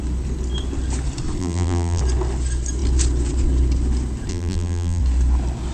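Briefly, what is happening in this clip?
Wind rumbling on the microphone.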